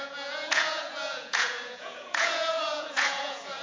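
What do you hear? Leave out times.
A row of men chanting a poem's verse together in chorus.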